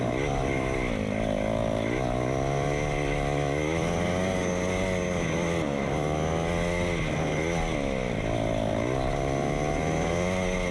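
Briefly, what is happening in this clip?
2018 KTM 500EXC-F dirt bike's single-cylinder four-stroke engine running under load, its revs rising and falling again and again with the throttle. A few times the revs dip sharply and climb straight back.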